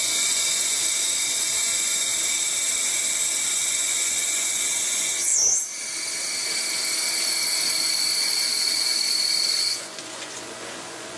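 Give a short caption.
Hardinge T42 CNC lathe machining.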